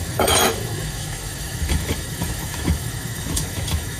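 A short rattle of kitchen utensils about half a second in as a whisk is grabbed, then a steady low hum with a few faint clicks.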